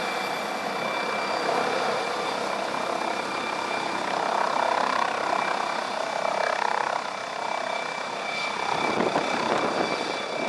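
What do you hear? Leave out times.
MD Explorer NOTAR helicopter's turbine engines whining.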